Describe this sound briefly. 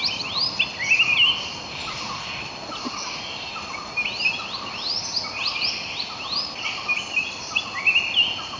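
A dense chorus of forest birds gives quick, repeated chirping calls throughout, over a steady high drone of insects.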